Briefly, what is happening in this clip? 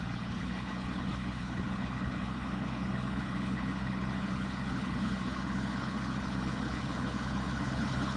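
JCB 3DX backhoe loader's diesel engine running steadily under load as it pushes soil with its front bucket, growing gradually louder as the machine comes closer.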